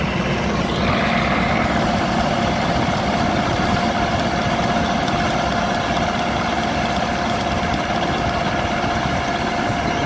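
Tractor engine running a grain auger, steady and unchanging, as a hopper-bottom grain trailer is emptied into the auger's intake hopper. A steady high hum joins about half a second in.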